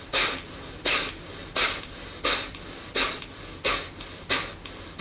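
Kapalbhati breathing: a man forcing the air out through his nostrils in a steady series of sharp, short exhalations, eight of them at an even pace a little faster than one a second.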